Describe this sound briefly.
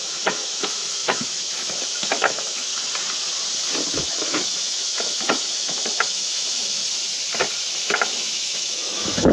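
Steady high insect chorus.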